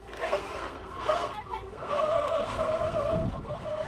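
Small electric motors of an SG 1203 1/12-scale RC drift tank whining as it climbs a steep dirt slope; the pitch wavers up and down with the throttle. Wind buffets the microphone with a low rumble.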